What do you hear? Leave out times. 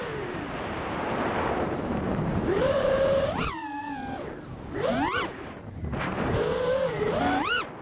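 A 5-inch FPV quadcopter's XING X2207 brushless motors and propellers whining in flight over a hiss of wind and prop wash. The pitch sweeps sharply up and down as the throttle is punched and chopped, and it falls away briefly several times where the throttle is cut.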